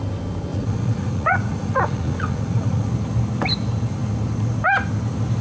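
Newborn puppy whimpering: about half a dozen short squeaky cries, each rising and falling in pitch, the loudest near the end, over a steady low hum.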